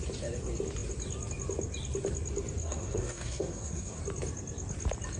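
Insects trilling steadily in a fast, even, high-pitched pulse, with a bird's short rising chirp right at the start and a few faint bird chirps after it.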